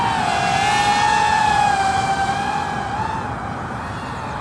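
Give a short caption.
Motors of an HGLRC Drashark 1.6-inch 1S micro FPV drone whining as it flies, the pitch wavering up and down with throttle.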